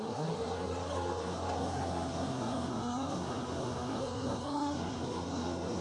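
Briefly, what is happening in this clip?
Power drilling in the background.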